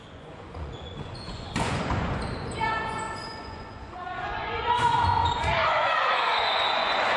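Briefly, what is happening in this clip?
Volleyball rallies in a reverberant sports hall: a few sharp, echoing hits of the ball.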